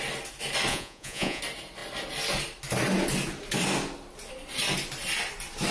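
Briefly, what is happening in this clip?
Knife blade scraping and cutting old caulk out of the joint between the bathtub and the tile wall, in quick irregular strokes.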